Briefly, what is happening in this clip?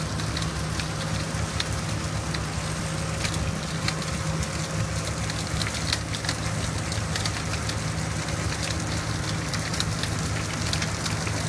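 Tractor-mounted rubber-flailed topper working a crop row: a steady drone from the tractor and spinning flail rotor, with a dense, continuous crackle like rain as cut foliage and soil strike the machine.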